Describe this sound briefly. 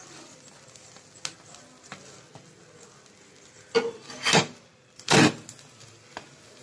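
Spatula knocking and scraping on a non-stick griddle (tawa) as an aloo paratha is pressed and flipped: a few sharp knocks.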